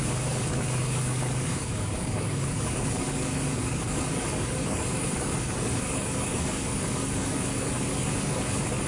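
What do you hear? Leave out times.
Motor vehicle driving through a road tunnel: steady engine and road noise with a low hum that shifts slightly in pitch now and then.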